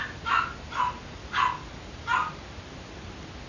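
A dog barking five times in quick succession, faint short barks.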